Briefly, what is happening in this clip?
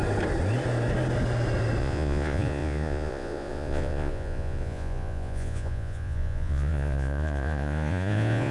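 Honda GL1800 Gold Wing's flat-six engine running at cruising speed, with wind and road noise.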